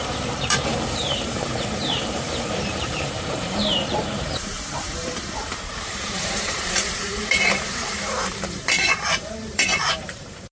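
Seasoning base of garlic, onion and herbs sizzling in a pot with pea cooking water, while a spoon stirs and knocks against the pot a few times. The sizzling cuts off near the end.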